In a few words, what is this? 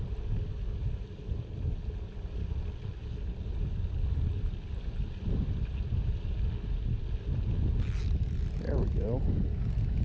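wind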